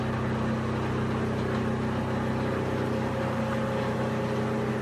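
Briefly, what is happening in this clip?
Plastic film agglomerator (densifier) for PP/PE film running: a loud, steady machine hum with several constant low tones over a dense rushing noise from its spinning cutter drum.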